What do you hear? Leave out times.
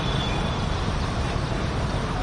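Steady road traffic noise: a continuous rumble and hiss of passing vehicles.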